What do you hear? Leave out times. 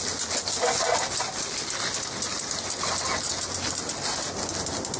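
Garden hose spraying water onto a lawn mower's engine and deck, rinsing off foaming degreaser: a steady spattering hiss with crackling splashes.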